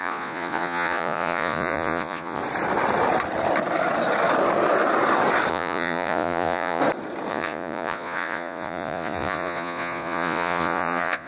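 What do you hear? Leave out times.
Skateboard wheels rolling over rough asphalt, the grinding noise swelling and fading as the board speeds up and slows, with a few sharp clacks of the board striking the ground.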